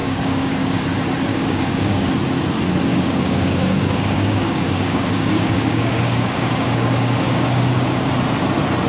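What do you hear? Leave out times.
Tuk tuk engine running as the three-wheeler drives through city traffic.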